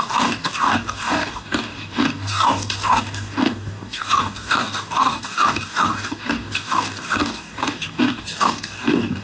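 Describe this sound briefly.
Crushed ice being bitten and chewed close to the microphone.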